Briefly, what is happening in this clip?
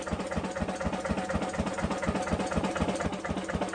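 1937 Lister CS 3.5 hp single-cylinder 'cold start' diesel stationary engine running steadily at an even, regular firing beat.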